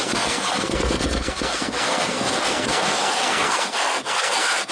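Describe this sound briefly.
A cloth rubbing over the ribbed cone of an 18-inch loudspeaker as it is wiped clean.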